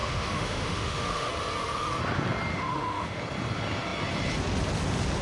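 Loud steady roar of tornado wind rumbling and buffeting, with a short beep about three seconds in.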